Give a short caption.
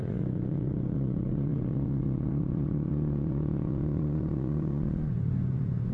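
Honda Grom's 125 cc single-cylinder engine pulling through the gears.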